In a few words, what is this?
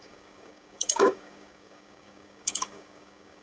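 mouse click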